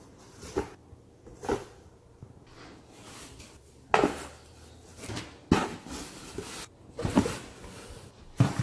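Folded T-shirts being handled in a cardboard shipping box: fabric rustling and cardboard scraping and knocking. About six sharp handling noises at gaps of a second or two, louder from about halfway.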